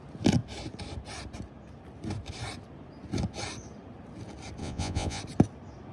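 Large kitchen knife chopping cubes of raw animal fat on a wooden cutting board: irregular knocks of the blade striking the board.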